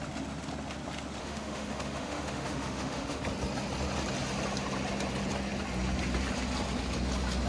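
Sherp amphibious ATV's diesel engine running steadily as it crawls through swamp mud and water, its big low-pressure tires churning the water. The engine gets louder and deeper near the end as the machine draws alongside.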